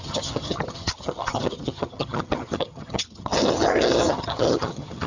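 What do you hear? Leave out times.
Close-miked bites into ripe watermelon and chewing, wet crunching and crackling of the juicy flesh. Small crackles and clicks run throughout.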